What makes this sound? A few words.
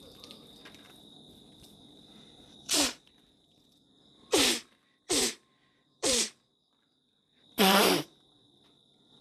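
cricket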